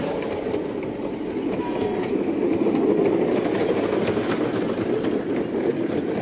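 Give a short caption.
Diesel locomotive sounding its horn as it pulls into the station.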